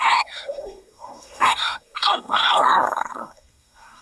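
Week-old puppies whimpering: a few short squeaks, then a longer, louder whine with bending pitch about two to three seconds in.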